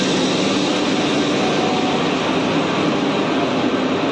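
Express passenger train pulling into the platform, its coaches rolling past close by: a loud, steady rumble of wheels on rails.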